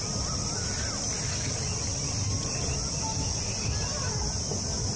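Steady high-pitched insect chorus, with a few faint bird calls.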